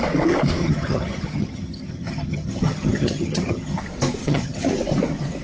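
Small wooden boat moving through a reedy marsh channel: water sloshing against the hull, with a few sharp knocks of wood.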